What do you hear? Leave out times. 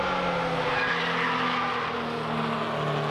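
Two cars driving hard on a race track: a Mercedes 190E 2.5-16 with its four-cylinder 16-valve engine and a BMW E30 ahead of it. The engine note sinks slowly.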